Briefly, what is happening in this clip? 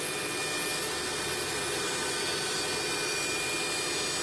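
CNC router spindle running at speed, its bit milling a wooden column turned slowly on a rotary-axis chuck: a steady, unbroken whine over continuous wood-cutting noise.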